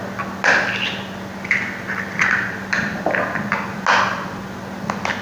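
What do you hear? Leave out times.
Raw eggs being cracked open with a knife over a ceramic bowl: a string of sharp taps and shell clicks.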